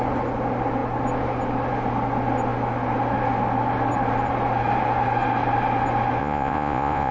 Metro trip 4
Madrid metro trip. Recorded with Soundfield SPS200, Sound Devices 788T, converted to stereo by Harpex-X
ambiance, ambisonic, field-recording, metro, subway, train, tube, underground